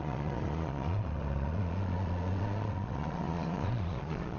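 First-gen Dodge Cummins 5.9-litre inline-six turbo diesel with a 4-inch exhaust, running under load on the road and heard from inside the cab. It is a low drone whose pitch shifts about half a second in and again around three and a half seconds in.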